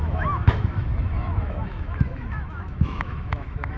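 Players' shouts and calls from across a football pitch, with one sharp knock under a second in and a quick run of sharp clicks near the end, over a steady low rumble.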